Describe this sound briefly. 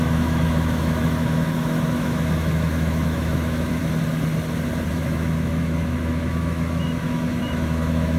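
Kubota DC-70 rice combine harvester running under load, its diesel engine and threshing machinery giving a loud, steady drone.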